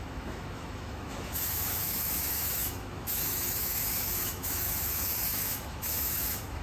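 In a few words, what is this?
spray can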